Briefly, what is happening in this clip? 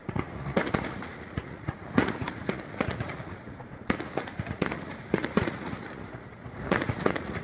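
Aerial fireworks bursting in a continuous barrage.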